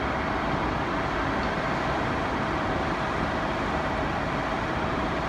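Steady outdoor background noise: an even hiss and low rumble with a few faint steady tones, and no train passing yet.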